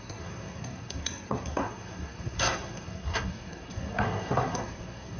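Several light clinks and knocks of dishes and cutlery on a meal table, spaced irregularly, the sharpest about two and a half seconds in.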